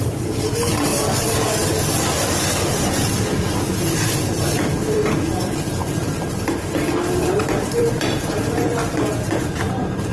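Steel ladle stirring rice and wheat flour into hot jaggery syrup in a steel pot: a steady wet scraping, with a few clicks of the ladle against the pot.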